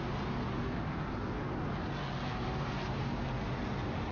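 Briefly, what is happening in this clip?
Race truck's engine running steadily at low speed as the truck rolls slowly off the track, heard through a hood-mounted onboard camera.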